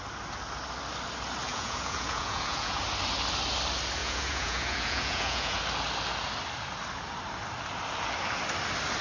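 Road traffic: vehicles passing on a road, a rush of tyre noise over a low engine rumble that swells to a peak about four or four and a half seconds in, eases off, and swells again near the end.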